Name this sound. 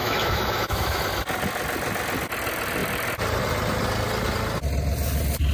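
tractor engine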